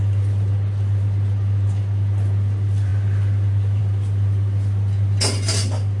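Metal cooking utensils and a stainless steel pot clinking against cookware in a brief cluster about five and a half seconds in, over a steady low hum.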